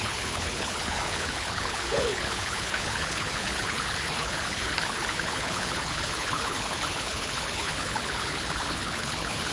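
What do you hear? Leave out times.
Steady rushing noise of a light wind blowing across the microphone.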